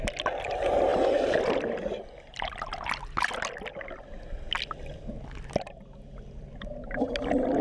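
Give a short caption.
Seawater splashing and gurgling around a camera dipped over the side of a boat, with many sharp knocks and splashes and stretches of muffled underwater rushing.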